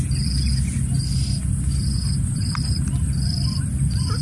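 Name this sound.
monkey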